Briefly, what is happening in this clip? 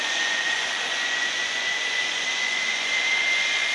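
An airliner's turbofan engine spooling up at engine start over a steady loud rush.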